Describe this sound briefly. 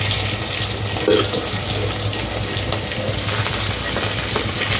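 Masala-coated ladyfish frying in shallow oil in a kadai, a steady sizzle. Sharp clicks of metal tongs against the pan come now and then as the pieces are turned and lifted out.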